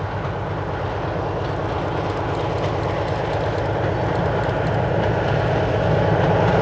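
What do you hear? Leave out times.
A narrow-gauge diesel railcar approaching and running past.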